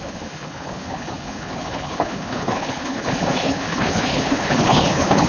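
Small narrow-gauge steam locomotive hauling open passenger cars, growing steadily louder as it draws near and passes, with scattered sharp clicks and knocks from about two seconds in.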